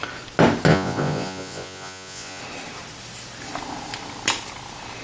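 Sharp plastic clicks from a squeeze bottle of epoxy being handled at its nozzle: two close together less than half a second in, then one more about four seconds in.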